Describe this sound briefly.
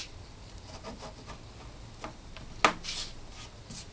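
Close handling sounds of bookbinding work: cloth and paper rubbing and rustling against a cutting mat.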